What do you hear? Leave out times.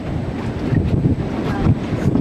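Wind buffeting a camcorder microphone on a boat out on choppy sea, a steady fluttering rumble with water noise underneath.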